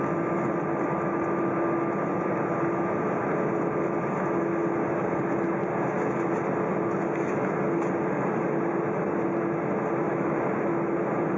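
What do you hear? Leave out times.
Airbus A320 cabin noise while taxiing: a steady hum and rush from the engines at idle and the air system, heard from a window seat over the wing. It carries a thin steady whine and a low tone that pulses in even beats.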